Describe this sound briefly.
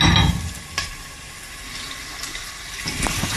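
Boiled shredded chicken frying with onions and garlic in a granite-coated nonstick pan.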